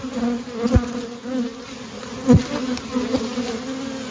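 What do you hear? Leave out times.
Honeybees buzzing steadily around an open hive, a colony in good, calm shape during a nectar flow. A few short knocks sound over the hum.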